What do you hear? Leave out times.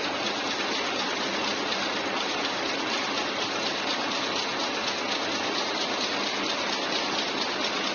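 Automatic chewing gum wrapping machine running at speed, a steady, dense mechanical clatter of its rotary feed wheel, folding head and conveyor.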